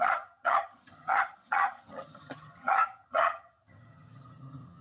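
Dog barking six times in quick pairs. A steady low hum follows near the end.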